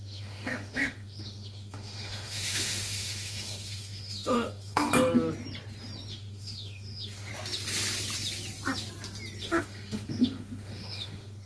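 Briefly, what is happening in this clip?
Chickens calling: a continuous run of quick, high, falling peeps with some clucking. There are occasional knocks and clinks, over a steady low hum.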